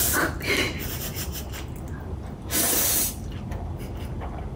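Noodles being slurped into the mouth right next to a microphone, with small wet mouth clicks in between; the longest and loudest slurp comes about two and a half seconds in.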